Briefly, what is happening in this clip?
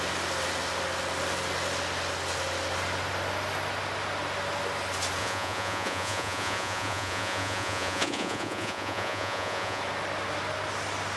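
Caterpillar 385C large hydraulic excavator running steadily under load, a constant low diesel drone with a wavering whine above it, as it swings, dumps and digs.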